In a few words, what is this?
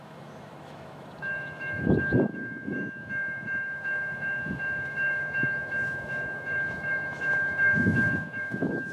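crossing bell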